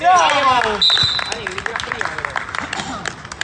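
Players shouting as a goal goes in, a short high whistle blast, then scattered hand claps and sharp knocks.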